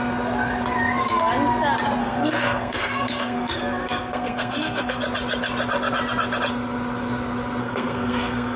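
A utensil scraping and stirring in a cooking pot: scattered scrapes and knocks, then quick, even strokes, about four a second, for a couple of seconds past the middle before they stop. A steady low hum runs underneath.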